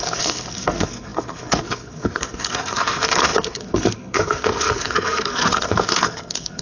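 Shrink-wrap being torn off a cardboard trading-card box, then the box opened and foil card packs pulled out and set down on a table. Crinkling and rustling throughout, broken by sharp taps and clicks.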